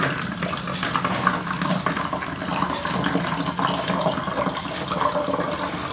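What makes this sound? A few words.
pouring water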